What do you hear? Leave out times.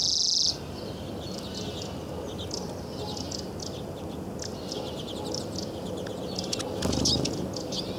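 Small songbirds chirping and twittering throughout.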